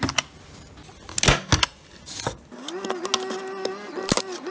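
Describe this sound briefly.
A staple gun firing staples into pallet-wood pieces to join them into a star.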